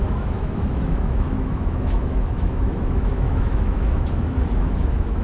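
Steady low rumble of wind buffeting the microphone of a GoPro on a moving bicycle, with a few faint clicks.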